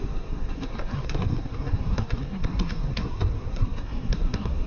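Typing on a computer keyboard: a run of irregular key clicks.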